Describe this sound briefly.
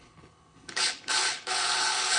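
Electric drill boring a hole through an aluminum mount in stops and starts. A few short trigger blips come first.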